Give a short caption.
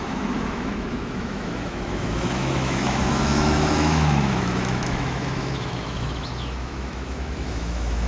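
Motor vehicles driving past one after another on a street, engine and tyre noise swelling and fading.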